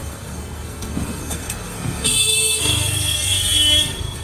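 Road traffic rumbling, with a vehicle horn sounding for about two seconds from about two seconds in.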